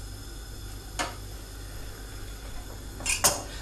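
Steady low kitchen hum with a few sharp knocks of kitchen utensils: one about a second in and a quick pair near the end.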